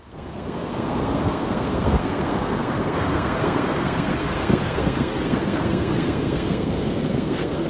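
Surf breaking and washing up a sandy beach: a steady rushing that builds up about half a second in, with wind on the microphone.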